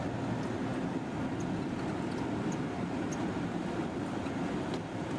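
Pickup truck driving, heard from inside the cab: steady low engine and road noise with no change in speed.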